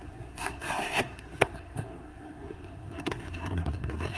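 Paper and masking tape being peeled and torn off a small homemade package by hand, in a few short rips and rustles.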